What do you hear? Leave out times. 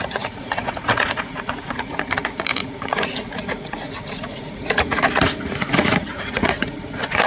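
Hands opening a Hot Wheels blister card: the clear plastic blister crackles and clicks as it is pried from the cardboard backing and the diecast car is pulled out. The sharp crackles come irregularly, with short pauses between them.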